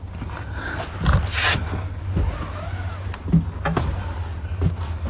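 Handling noise: faint rubbing and rustling with a few short knocks, the sharpest about three and a half seconds in, over a steady low hum.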